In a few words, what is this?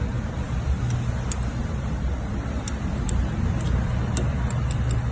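lock pick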